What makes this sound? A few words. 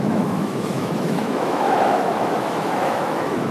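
rushing noise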